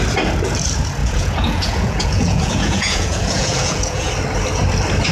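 CSX freight train of boxcars and refrigerator cars rolling slowly in reverse: a low steady rumble with scattered clicks and clanks. A faint steady whine comes in about three and a half seconds in.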